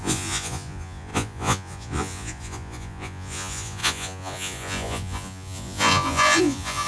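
Box cutter slitting packing tape and cardboard on a shipping carton, a run of faint scrapes and clicks. Near the end, a louder clatter as the cardboard is opened and the boxed poles are handled.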